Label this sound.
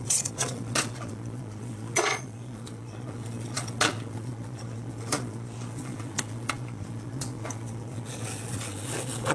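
ratchet wrench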